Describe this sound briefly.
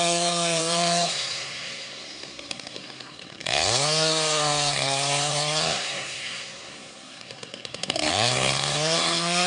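Gasoline chainsaw cutting through a thick downed tree trunk.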